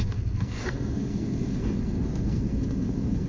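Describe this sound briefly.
Steady low rumble of a vehicle's engine and tyres driving over beach sand, heard from inside the cabin.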